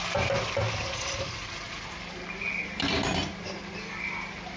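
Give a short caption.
Chicken frying in a pan for curry, with a steady sizzle. A utensil stirring it knocks and scrapes against the pan at irregular moments.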